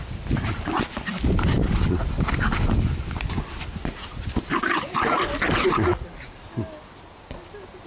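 Jack Russell terrier vocalising as it chases and noses a soccer ball across grass. The sound is loudest a little past the middle and cuts off suddenly about six seconds in.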